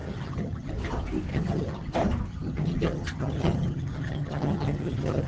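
Water lapping and sloshing against the hull of a small anchored boat, with a few light clicks and knocks scattered through it.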